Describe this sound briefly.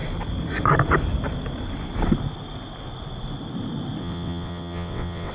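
Footsteps walking over rough ground with a steady chorus of crickets chirping.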